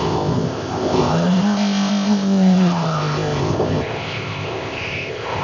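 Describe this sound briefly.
Mazda 323F hatchback's engine revved in free-revving blips at the exhaust.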